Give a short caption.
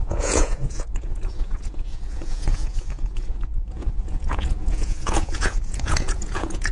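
Close-miked eating of spicy braised beef bone marrow: chewing and wet mouth sounds, with a metal spoon scraping marrow out of the bone. A few louder sharp bursts are scattered through, over a steady low hum.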